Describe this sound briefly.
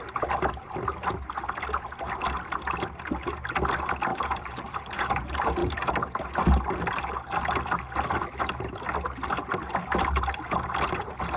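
Water rushing and splashing along a sailing boat's hull as it moves under sail. It is a steady, churning wash with constant small splashes and no engine.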